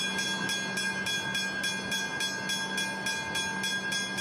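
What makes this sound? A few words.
crossing bell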